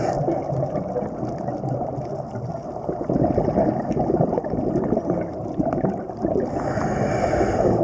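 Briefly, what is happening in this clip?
Scuba diver breathing through a regulator underwater.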